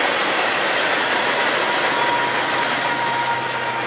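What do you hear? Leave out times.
Intermodal freight train of containers and trailers rolling past at speed: a steady rumble and clatter of wheels on rail joints.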